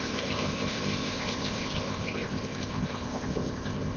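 Whole milk poured in a stream from a plastic bottle into a pot of simmering beef curry, splashing onto the meat, over a steady low hum.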